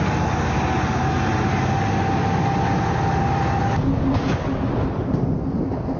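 Tracked armoured artillery vehicle's engine running loudly as it drives away, with a thin steady whine over it. About three and a half seconds in, the sound cuts abruptly to the engine running close by with a low, pulsing hum.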